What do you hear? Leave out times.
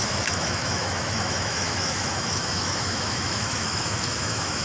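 Crickets chirping steadily at night, a high, evenly pulsing trill over a faint low background hum.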